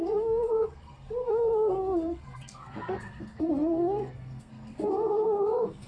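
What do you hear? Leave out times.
Domestic cat yowling in protest while it is given an injection under the skin.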